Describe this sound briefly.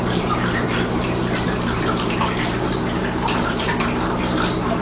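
A jet of water from a 3D-printed laminar flow nozzle pouring into a partly filled bathtub, with a steady low hum underneath. The stream is still a bit rough, so it lands with a splashing patter rather than cleanly.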